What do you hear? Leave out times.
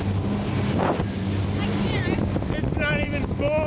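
Cabin cruiser underway: its engine drones steadily under the rush of wind and water.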